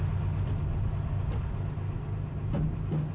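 An engine running steadily, a low even drone. About two and a half seconds in come two short knocks as the new injection pump is handled and lifted out of its cardboard box.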